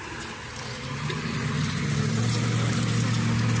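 A low, steady hum that grows louder from about a second in.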